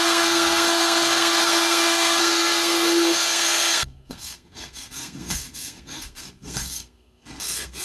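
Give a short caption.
DeWalt compact router running at speed as it cuts the edge profile on an end-grain hardwood cutting board.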